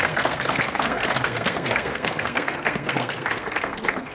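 Audience applauding, many hands clapping at once, slowly fading toward the end.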